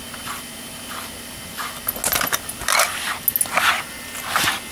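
Wire slicker brush raking through a cat's fur in short scratchy strokes, faint at first and much louder from about two seconds in, with a sharp click as the louder strokes begin.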